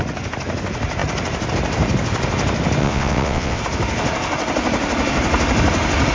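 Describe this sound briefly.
Helicopter running, its rotor beating steadily.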